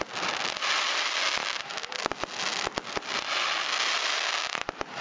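Aerial fireworks going off: a string of sharp bangs from bursting shells, irregularly spaced, over a continuous dense crackling hiss.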